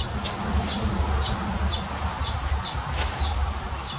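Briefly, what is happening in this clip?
Outdoor ambience.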